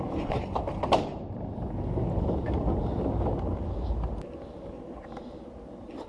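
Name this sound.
scooter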